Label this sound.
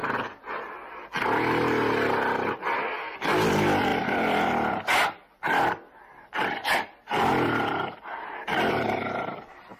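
gorilla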